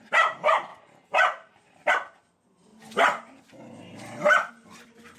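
A dog barking angrily at a gate: six loud, short barks, the first two in quick succession, then single barks about a second apart, with a low growl between the last two.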